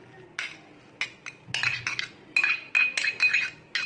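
Metal spoon scraping and knocking against a stainless-steel bowl as grated raw mango is pushed out of it: a string of irregular clinks, the ones in the second half ringing brightly.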